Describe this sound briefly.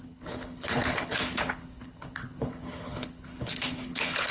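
Paper cutouts being handled, slid and patted flat on a drafting table: irregular spells of rustling and light tapping.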